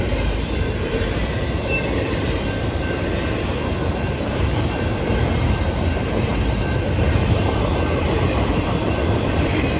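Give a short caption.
Double-stack intermodal container train rolling steadily past on its well cars: a continuous heavy rumble of steel wheels on rail.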